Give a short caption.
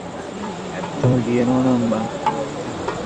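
Night insects, crickets among them, chirping steadily in the background.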